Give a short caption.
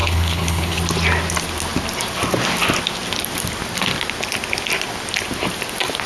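Shetland sheepdog gnawing a chew bone: irregular, crunching bites and sharp clicks of teeth on the hard chew, some louder than others.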